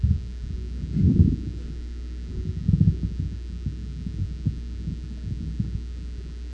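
Handling noise on a stand-mounted microphone as it is gripped and adjusted: irregular low thumps and rumbles, the strongest about one and two and a half seconds in, fading to light knocks, over a steady low electrical hum.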